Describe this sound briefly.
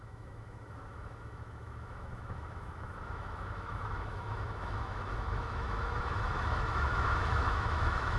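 Motorcycle under way, its engine running with road noise.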